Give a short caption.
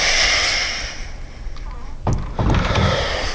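Handling noise from a handheld camera being moved about.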